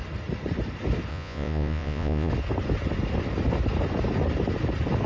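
Fire truck engine rumbling as the truck drives up and past, with wind buffeting the microphone.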